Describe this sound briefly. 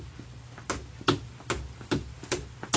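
Quick alternating toe taps on the bottom stair step.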